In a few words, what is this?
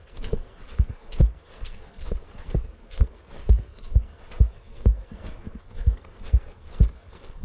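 footsteps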